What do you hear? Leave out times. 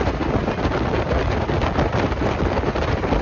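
Steady heavy wind rushing over the microphone in an open Willys CJ3A Jeep driving fast, with the Jeep's road and running noise underneath.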